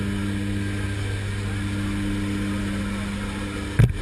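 Steady drone of the jump plane's engine heard inside the crowded cabin, with one sharp, loud knock about four seconds in.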